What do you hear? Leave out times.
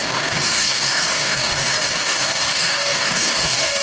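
Large vertical band saw ripping a palm log lengthwise: a steady hissing cut with a few sharp clicks.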